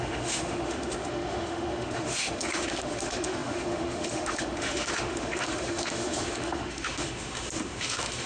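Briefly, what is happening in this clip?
Pharaoh Hound puppies splashing and stepping about in the shallow water of a plastic kiddie pool, a run of short, irregular splashes and trickles over a steady low hum.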